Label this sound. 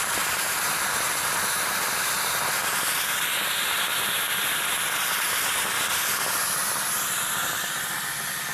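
garment steamer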